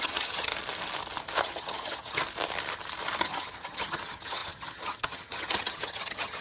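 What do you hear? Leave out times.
Aluminium foil crinkling and crumpling as it is folded and pressed around a burger by hand.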